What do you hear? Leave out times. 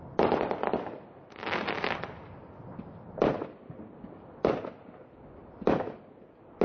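Aerial fireworks bursting overhead.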